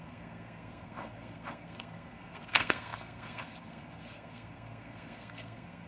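Ballpoint pen writing on paper over a clipboard, faint scratchy strokes, with two sharp taps close together about two and a half seconds in, the loudest sound. A faint steady low hum runs underneath.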